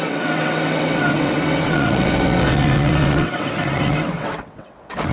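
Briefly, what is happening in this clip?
Homemade vibrating soil screener running on its electric vibrator motor with a steady hum, soil shaking through the screen, while a Kubota BX tractor's diesel engine runs alongside.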